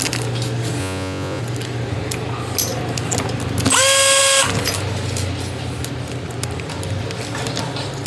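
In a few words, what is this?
cordless drill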